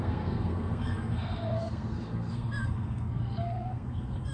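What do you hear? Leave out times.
Birds chirping and calling in short, separate notes over a steady low hum.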